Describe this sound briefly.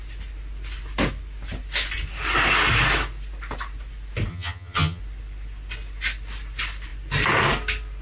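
Kitchen handling noises: scattered clicks and knocks of things being moved and set down.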